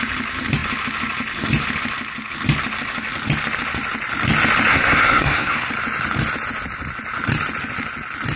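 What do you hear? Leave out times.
One-third-scale New Holland stationary gas engine model running.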